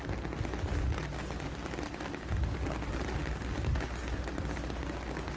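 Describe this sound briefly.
Steady crackling patter of fine ticks.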